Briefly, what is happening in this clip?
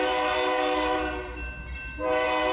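GE AC44CW diesel locomotive's air horn blowing three long blasts, each a chord of several notes, with short breaks between. After the horn, the locomotive's engine and wheels rumble more quietly as it comes up and passes.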